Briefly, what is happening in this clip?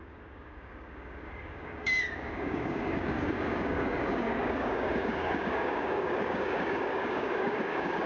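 TEP70K diesel passenger locomotive approaching and passing at speed.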